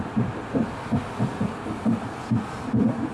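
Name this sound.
fireworks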